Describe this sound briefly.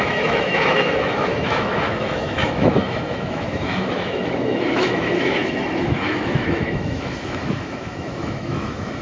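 Steam locomotive running past, its wheels clattering over the rails.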